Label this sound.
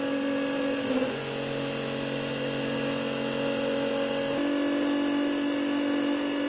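lathe motor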